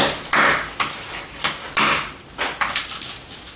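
Hammerstone striking a flint core resting on a stone anvil in bipolar knapping: three sharp stone-on-stone cracks within the first two seconds, with a few lighter knocks after. One blow splits a flake off the bottom of the core where it sits on the anvil.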